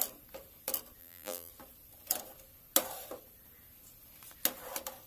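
A spoon tapping and scraping against a metal saucepan as milk is stirred: about nine quiet, light taps at uneven intervals.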